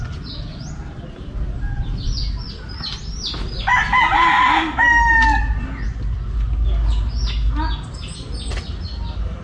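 A rooster crowing once, a long call about four seconds in that falls away at its end, over many small birds chirping.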